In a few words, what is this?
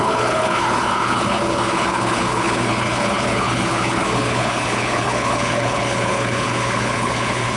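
milling machine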